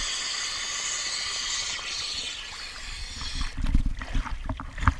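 Water splashing and hissing close to a half-submerged camera as a scuba diver heaves himself out onto a boat launch ramp. From about three and a half seconds in, a run of dull knocks and thumps, loudest near four seconds, as the diver's gear and scuba tank bump and scrape onto the ramp.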